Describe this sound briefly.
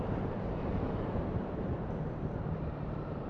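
Yamaha Aerox scooter on the move, its engine hum buried under a steady rush of wind noise on the rider's microphone.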